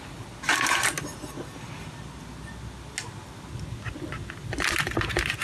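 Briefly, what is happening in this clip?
Knife and metal cake server cutting through a baked cheesecake's crust and scraping and rustling on the parchment paper beneath, in several bursts.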